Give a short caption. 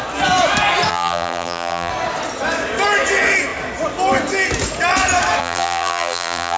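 Dodgeballs thudding at intervals as they bounce off the hardwood gym floor and players, over continuous shouting and calling out from the players, all echoing in a large gymnasium.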